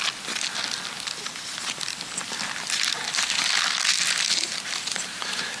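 Thin Bible pages rustling as they are leafed through by hand, with soft rustles throughout and louder ones a few seconds in, the loudest about four seconds in.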